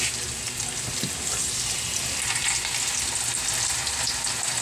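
Turon, banana rolls in lumpia wrappers, deep-frying in hot oil in a wok: a steady sizzle with many scattered crackling pops.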